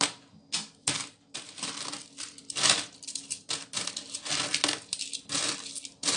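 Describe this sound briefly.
A heap of loose coins clinking and jingling in a plastic tray as hands rake through them and pick them out.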